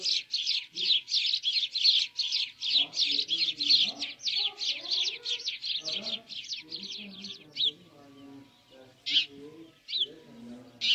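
Small birds chirping in a fast, dense stream of short, high, downward-sliding chirps that thins out about seven and a half seconds in to a few single chirps.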